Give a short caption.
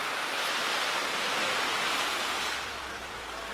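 Ocean surf washing up a beach.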